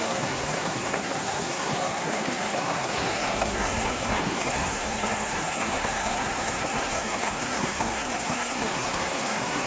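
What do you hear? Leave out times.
Fast-flowing mountain stream rushing over boulders and pouring through a fishnet on a bamboo frame: a loud, steady rush of water.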